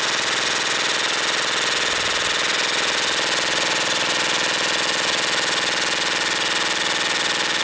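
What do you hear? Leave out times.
Airsoft electric gun firing on full-auto in one unbroken burst, fed by a motor-driven 1200-round drum magazine: a steady mechanical buzz that holds an even pitch and level with no pause.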